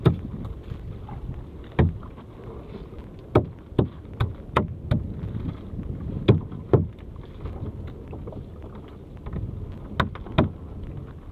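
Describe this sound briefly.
Irregular sharp knocks and clatter on a small wooden fishing boat as a lobster net is hauled aboard over the gunwale, over a low steady rumble.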